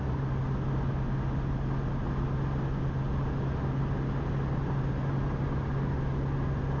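Cabin sound of a 1991 Škoda Favorit 135L at about 140 km/h with its 1.3-litre four-cylinder engine at full throttle in fifth gear: a steady low engine drone mixed with wind and road noise, the car gaining speed only slowly.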